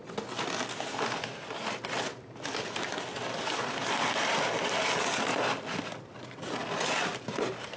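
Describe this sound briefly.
Crumpled newspaper packing being pulled out of a foam-lined shipping box.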